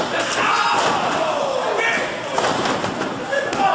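Wrestling ring action: bodies slamming and thudding onto the ring canvas, with voices yelling over the impacts and one drawn-out yell falling in pitch about a second in.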